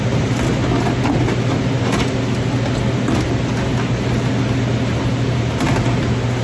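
Scissors scraping and picking plastic burrs out of freshly drilled holes in a clear plastic storage tub, giving a few scattered clicks and knocks of plastic. A steady low hum runs underneath.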